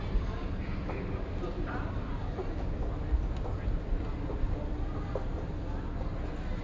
essen, main station, track 6
Am HBF Gleis 6. Der Klang von rollendem Gepäck. Die Rolltreppe die zum Gleis führt und eine Durchsage.
Sound of rolling luggage, the moving staircase leading up to track 6, - an announcement.
Projekt - Stadtklang//: Hörorte - topographic field recordings and social ambiences